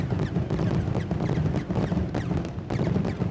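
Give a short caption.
Daylight fireworks barrage.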